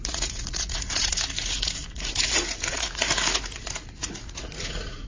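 A trading card pack's wrapper crinkling and tearing as it is ripped open by hand. It makes a dense, rapid crackle that eases off near the end.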